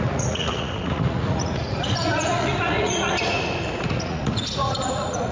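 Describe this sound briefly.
Basketball game on a wooden court in a large indoor hall: the ball bouncing as it is dribbled and passed, players' running feet and shouted calls, all echoing in the hall.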